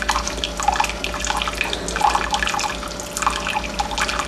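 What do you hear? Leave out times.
Keurig K-Express single-serve coffee maker running a cleaning brew without a pod.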